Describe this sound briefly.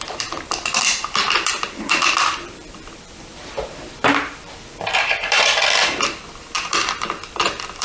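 Small metal clicks and rattles of a washer and M6 nut being fitted and run down onto a LiFePO4 cell's positive terminal stud to fasten a red cable lug. They come in several short runs of quick clicks.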